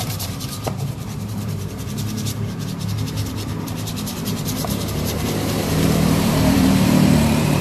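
Toothbrush scrubbing a white football boot in quick repeated strokes, over the low drone of a motor vehicle engine that grows louder about five and a half seconds in.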